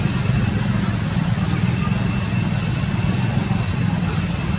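A motorbike engine idling with a steady low rumble, and a faint thin high tone held steadily above it.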